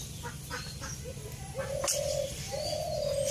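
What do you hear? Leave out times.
Indian ringneck parrot dipping its beak into water in a steel basin.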